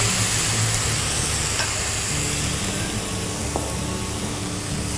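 Chicken breasts frying in oil in a pan with a steady sizzle. A faint low hum joins about two seconds in.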